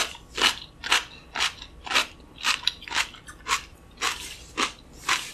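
A mouthful of raw cucumber being chewed close to the microphone, crunching in a steady rhythm of about two crunches a second.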